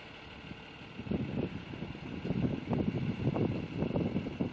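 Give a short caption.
Engine of a Dongfeng three-axle garbage compactor truck running steadily as the truck drives slowly across a yard, heard from a distance.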